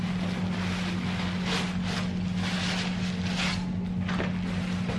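Rustling and crinkling of a gift bag and wrapping being pulled out of a cardboard box, in several short bursts over a steady low hum.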